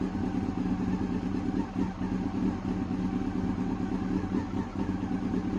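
Yamaha R6 sport motorcycle's inline-four engine idling steadily.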